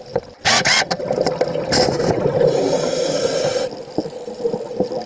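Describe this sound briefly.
Scuba diver breathing through a regulator underwater.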